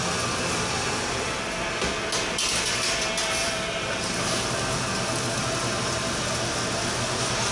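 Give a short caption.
Steady low machine hum and hiss of bakery equipment.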